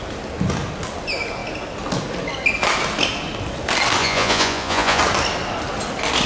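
Badminton rally: rackets striking the shuttlecock in sharp cracks, with shoes squeaking briefly on the court mat.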